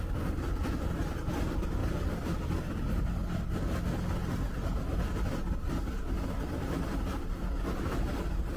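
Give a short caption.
A bus driving on a highway: its engine runs and its tyres rumble in a loud, steady drone.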